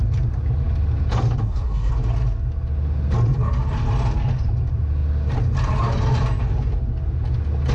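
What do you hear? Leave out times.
Cat 304E2 mini excavator's diesel engine running steadily under digging load, heard from the cab, with frequent irregular clanks and scrapes of the bucket working through hard, stony ground.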